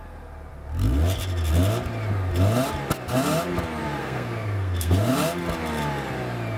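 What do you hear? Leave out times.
Alfa Romeo GTV 2.0 Twin Spark's 16-valve four-cylinder engine revved while standing still, heard at the tailpipe. It gives a series of throttle blips, each climbing sharply and dropping back more slowly, with short spells of idle in between.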